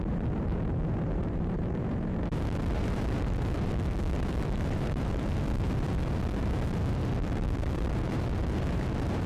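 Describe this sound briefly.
Motorcycle riding through traffic: a KTM Duke 200's single-cylinder engine running under heavy wind rush on the bike-mounted camera's microphone.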